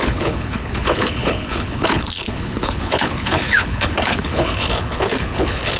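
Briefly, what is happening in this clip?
Scattered light clicks, taps and rattles of hand tools and fasteners being handled on a car's front end, over a steady low hum.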